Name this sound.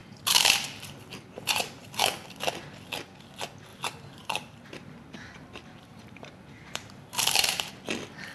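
cracker crunching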